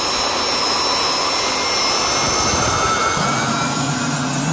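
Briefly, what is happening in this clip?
Small jet turbine engine on a test stand starting up: a whine that rises steadily in pitch as it spools up, over a loud rushing exhaust noise. A steady run follows, with high whines over the rush.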